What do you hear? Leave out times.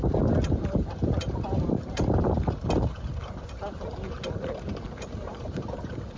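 Wind buffeting the microphone over the running noise of a horse-drawn cart moving across grass, with light ticks and rattles throughout.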